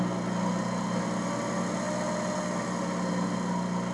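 Shop-built micro milling machine running without cutting: a surplus variable-speed DC motor drives a Taig lathe headstock spindle through pulleys, giving a steady hum.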